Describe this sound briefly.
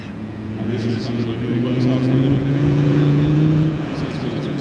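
Land Rover Defender 90's Td5 five-cylinder turbodiesel engine pulling round a dirt track.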